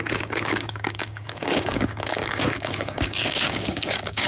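A foil-lined plastic chip packet being torn and pulled open by hand, with irregular crinkling and crackling throughout.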